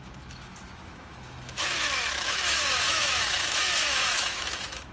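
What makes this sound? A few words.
bicycle bell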